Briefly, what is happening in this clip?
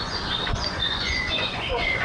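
Several birds chirping and calling, with many short, high chirps and lower gliding calls overlapping.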